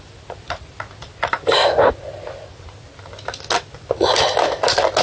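Plastic toys being handled on carpet, a toy quad bike pushed over a small plastic figure. There are scattered light clicks and knocks, a short scrape about one and a half seconds in, then a quick clatter of clicks from about four seconds on.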